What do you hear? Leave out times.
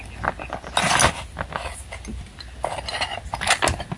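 Steel combination-plane cutters clicking and rattling against one another and their wooden box as they are handled and one is lifted out.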